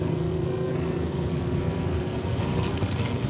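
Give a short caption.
Diesel engine of Midland Bluebird MCW Metrobus double-decker 884 running, heard from on board.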